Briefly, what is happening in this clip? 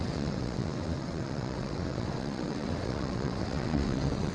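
Loud, steady rush of whitewater rapids heard close to the water from a kayak.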